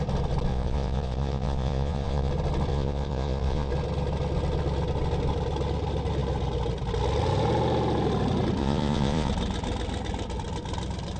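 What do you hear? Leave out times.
Fourth-generation Pontiac Trans Am WS6 drag car's twin-turbocharged V8 idling steadily.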